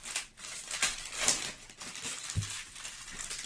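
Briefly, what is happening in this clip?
Foil trading-card pack wrappers crinkling and tearing as packs are handled and ripped open by hand: dense crinkling with frequent sharp crackles.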